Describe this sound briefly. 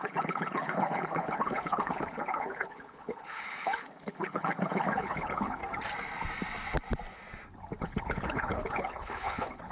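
Scuba diver breathing through a regulator: a short hiss on each inhale.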